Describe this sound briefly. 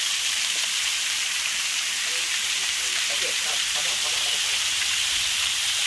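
Shower spray of water falling steadily onto an elephant and the wet ground: a continuous, even hiss of pouring water.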